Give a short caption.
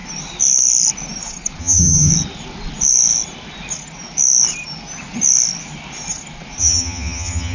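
Nestling songbirds begging.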